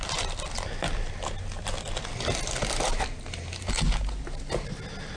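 Cardboard trading-card hobby box being opened and handled by gloved hands: faint rustling and tearing, with a few sharper crackles, the two loudest about two and a half and three and a half seconds in.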